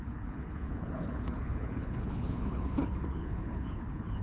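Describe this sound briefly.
Wind rumbling on the microphone beside a canal.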